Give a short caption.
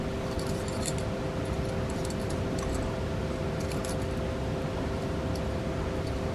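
Light metal clicks and clinks of a stainless steel folding camping utensil set being handled, its fork and spoon pieces clicking against the handle.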